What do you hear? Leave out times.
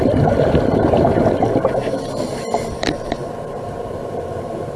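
Scuba diver breathing through a regulator underwater.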